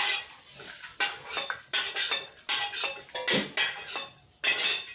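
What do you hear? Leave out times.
A spoon scraping and clinking against a non-stick frying pan and a steel plate in irregular strokes as fried cashews and raisins are scooped out.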